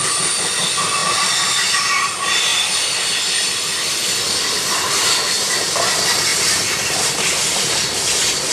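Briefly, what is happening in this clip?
Freight train cars rolling past on a curve: a steady rumble and clatter of steel wheels on the rails.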